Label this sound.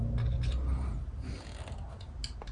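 tool handling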